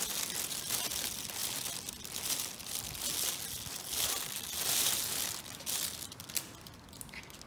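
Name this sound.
drive chain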